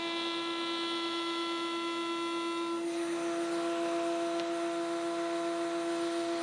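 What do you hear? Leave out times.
Router in a router table running with a steady whine as a strip of wood is fed along the fence past the bit.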